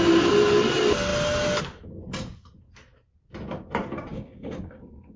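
Cordless drill/driver spinning for about two seconds as it backs out a wall switch's mounting screw, its whine jumping up in pitch partway through. Then light clicks and handling noises as the switch is worked loose.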